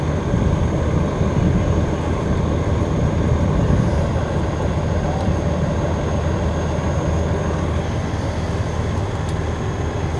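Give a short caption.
Steady drone of running engines at a crash scene.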